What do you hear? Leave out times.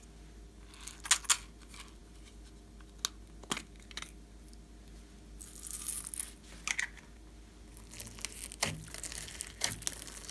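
Hands pressing and kneading glossy slime loaded with foam beads, sequins and glitter: sticky crackling, popping and tearing sounds.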